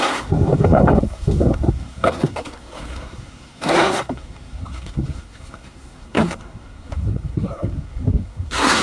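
Metal snow shovel scraping snow off a paved walk in a series of short strokes, with one sharp knock of the blade about six seconds in.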